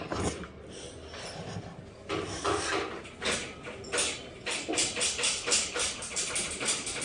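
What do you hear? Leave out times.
A dog moving about in its metal wire crate, pawing at it so the wire panels rattle and click.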